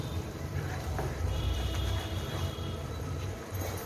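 Green peas in tomato masala cooking in a pan on a gas stove: a low steady rumble with faint sizzling.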